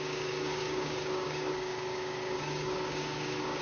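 Workshop machine motor running with a steady hum and several steady tones, with faint rubbing noises over it.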